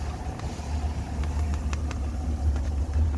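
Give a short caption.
Steady low rumble of the boat's engine running, growing gradually louder.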